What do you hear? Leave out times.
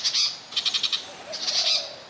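Burmese shrike calling over and over.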